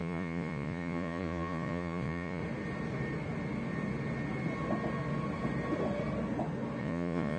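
Electric train traction motors whining inside the passenger carriage: several steady high tones held over the low rumble of the train running on the track.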